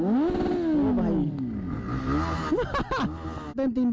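Motorcycle engine revved up and back down, its pitch climbing then falling over about a second and a half. A second, shorter rise and fall comes about three seconds in.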